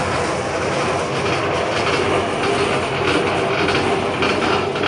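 Homemade electric cement mixer, a steel drum on a welded steel frame driven by an electric motor, running steadily with the drum turning empty.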